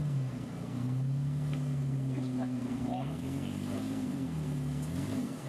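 Jeep Wrangler engine working under load as it crawls up a steep, slick clay rut, its revs rising and falling several times as the throttle is worked.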